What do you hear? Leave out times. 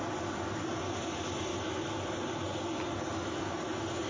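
Steady jet engine noise of a military cargo aircraft on the ground: a loud continuous hum and whine.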